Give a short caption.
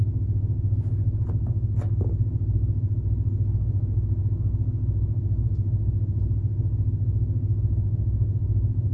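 A steady low mechanical hum.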